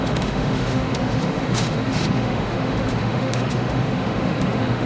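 Hands handling wrapped comic books: scattered light crackles and crinkles of the packaging, over a steady low hum.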